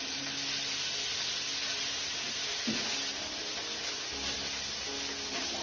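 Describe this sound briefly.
Thin beefsteak frying in a pan of hot oil, a steady sizzle.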